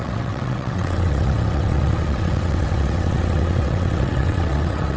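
Sanman 6000 tractor's diesel engine running steadily under load while pulling a cultivator through the soil, growing louder about a second in.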